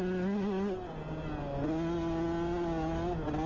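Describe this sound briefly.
2019 KTM 150 SX single-cylinder two-stroke engine pulling hard under throttle on a motocross track, its note wavering as the throttle is worked.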